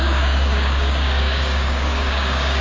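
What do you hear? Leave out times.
Diesel box truck driving past on the highway.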